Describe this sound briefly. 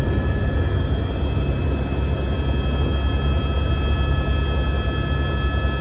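Helicopter engine and rotor heard from aboard: a steady low drone with several high, steady whine tones held over it.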